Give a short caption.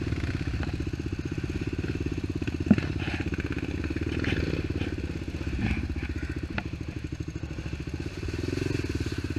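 ATV engine running as the quad rides along a muddy trail.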